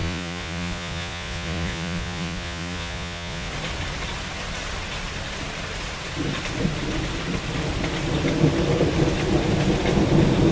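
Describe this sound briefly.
Steady rain falling in a thunderstorm.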